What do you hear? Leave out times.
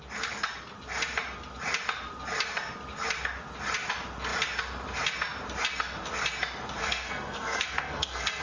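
A wood-turning gouge cutting a spinning wooden blank on a treadle-driven pole and flywheel lathe.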